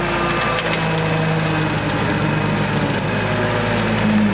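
Kubota compact tractor's diesel engine running under load while pulling a rear mower through tall grass. Its note drops about half a second in and climbs again near the end.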